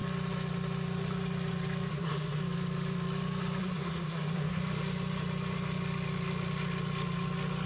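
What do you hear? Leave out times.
Yamaha F20 two-cylinder four-stroke outboard, cowling off, freshly serviced.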